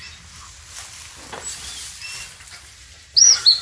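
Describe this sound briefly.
A newborn puppy squeaking.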